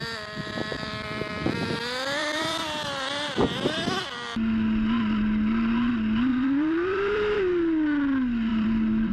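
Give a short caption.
Small nitro glow engine of a 1/16 scale RC car revving up and down as it drives, its pitch rising and falling over and over. Heard first from the roadside.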